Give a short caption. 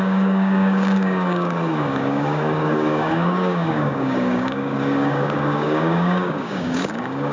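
1993 Sea-Doo XP personal watercraft's two-stroke engine running under way, its pitch rising and falling as the throttle is worked.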